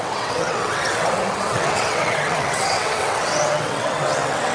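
Several 1:10 electric RC off-road buggies racing at once: high motor whines rising and falling as they speed up and brake, over a steady rush of tyre and drivetrain noise, echoing in a large sports hall.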